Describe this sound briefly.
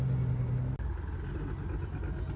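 Car engines and exhausts at low speed.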